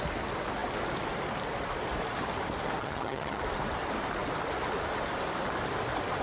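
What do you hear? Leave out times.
Steady rush of a creek running high after flooding rains, with a few faint clicks.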